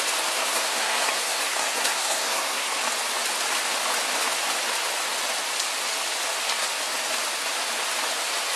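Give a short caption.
Steady soft rain falling: an even hiss, mostly high-pitched, with faint ticks of individual drops.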